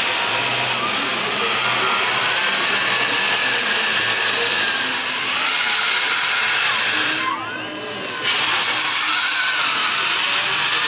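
Radio-controlled scale wheel loader driving close by, the whine of its electric motors rising and falling in pitch over a steady motor hum.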